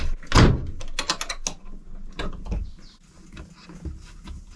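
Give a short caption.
Knocking and thumping on wooden boards during hand woodworking.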